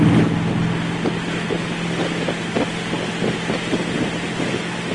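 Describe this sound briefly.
Wakeboarding boat's engine accelerating.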